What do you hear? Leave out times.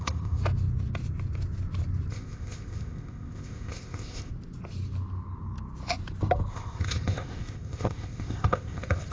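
Metal hand tools and parts clinking and scraping in irregular, scattered clicks during hands-on repair of an old tractor.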